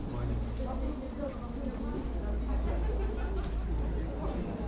ул. Пионеров, Барнаул, Алтайский край, Россия - Barnaul 02
Walkinth through rows of merchants near "Jubileum" market in Barnaul. Voices in Russian, commercials, cars, ambient noise.